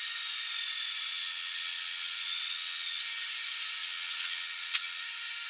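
Electric drill running a small twist bit into a steel plate, a steady high whine that rises in pitch and gets louder about three seconds in as the drill speeds up. The motor then cuts off abruptly, followed by a single click.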